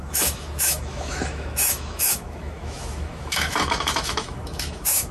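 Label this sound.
spray can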